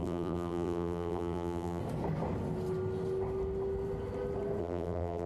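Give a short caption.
Electric train pulling away and accelerating: the traction motors' whine climbs steadily in pitch over the running rumble of wheels on rail, with a few sharp clicks.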